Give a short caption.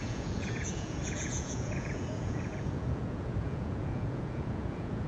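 Steady rush of a mountain stream running over rocks.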